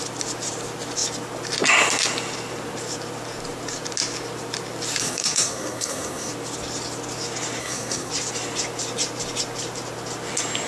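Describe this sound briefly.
Scattered small clicks and brief rustles of hands handling a Baofeng UV-3R handheld radio and its stubby antenna as the antenna is screwed on.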